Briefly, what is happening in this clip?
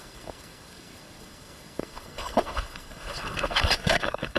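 Handling noise on the camera as it is picked up and moved.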